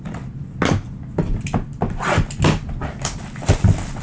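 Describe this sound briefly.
A trading-card hobby box and its wrapping being handled and opened: a run of clicks and knocks.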